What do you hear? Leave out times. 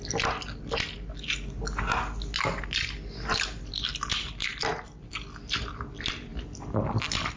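Close-up eating sounds of two people chewing rice and fish: many short, irregular wet smacks and clicks from their mouths.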